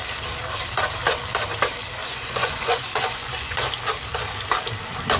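Food sizzling as it fries in a hot pan while a utensil stirs it, with sharp clacks of the utensil against the pan every second or so.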